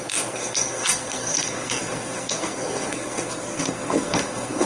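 Scattered light clicks and taps from hands handling a Creality Ender 3 3D printer's print bed and aluminium frame in foam packing, at irregular intervals, the sharpest about a second in.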